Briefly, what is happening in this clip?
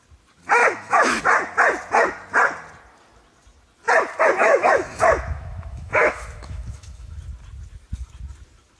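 Hound barking at a trapped raccoon: a quick volley of about six barks.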